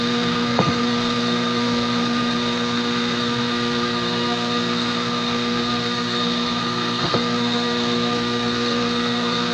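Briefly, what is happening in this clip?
Homemade 3D printer running mid-print: a steady hum made of several constant tones over a light hiss.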